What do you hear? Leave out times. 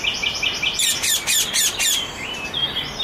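Rose-ringed (Indian ringneck) parakeets calling: runs of rapid, sharp high-pitched calls come again and again, with softer chattering between them.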